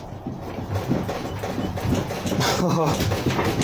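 Low rustling and handling noise, then a short voice-like sound near three seconds in.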